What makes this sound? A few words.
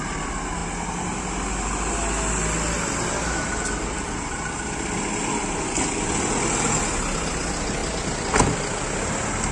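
siren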